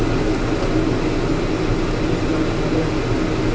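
Steady low room hum with no distinct sound events.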